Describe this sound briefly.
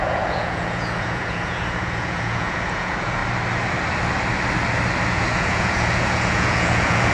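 Tractor engine approaching: a steady low engine drone that grows gradually louder.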